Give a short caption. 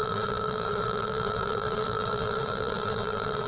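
Metal lathe running steadily under power feed while a WNMG trigon carbide insert takes a 15-thousandths turning cut on 12L14 steel: an even machine hum with a steady whine and no change in pitch.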